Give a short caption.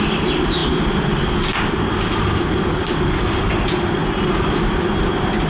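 Small gas canister camp stove burning low under a frying pan with a steady soft hiss, and scattered light clicks of a spatula against the pan.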